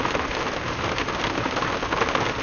Rain Loop 3
Loopable rain
Olympus LS-12, internal capsules
field-recording, loop, loopable, nature, rain, rainfall, shower, sprinkle, weather